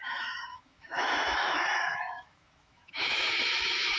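A woman breathing audibly: three breaths with no voice in them, a short one near the start, then two longer ones of over a second each.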